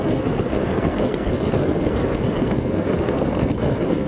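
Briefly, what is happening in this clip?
Steady roar of wind and tyre noise picked up by a camera mounted low on the front of a car driven hard on a winding road.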